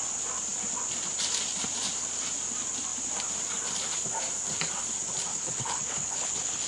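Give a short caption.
A steady high-pitched chorus of crickets, with scattered soft thumps and rustles of two dogs galloping and wrestling on grass.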